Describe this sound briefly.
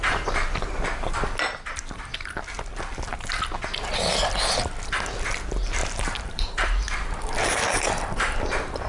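Close-miked eating sounds: chewing and biting on snail curry and rice, with scattered small clicks and several louder short noisy mouth sounds.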